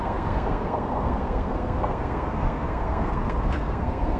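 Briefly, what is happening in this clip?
Steady city road traffic noise heard from a moving bicycle.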